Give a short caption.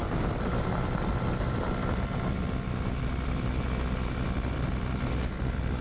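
Yamaha N-Max 125's single-cylinder four-stroke engine running steadily at cruising speed, with wind rush on the microphone.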